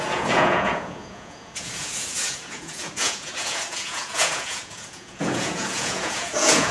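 Cloth rustling and soft knocks as clothes are handled and placed on the shelves of a wardrobe, in a small room.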